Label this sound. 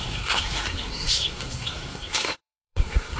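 bird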